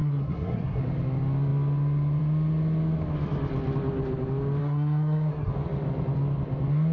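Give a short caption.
Snowmobile engine running under throttle, its pitch rising and dropping again and again as the rider speeds up and eases off, with several sharp dips.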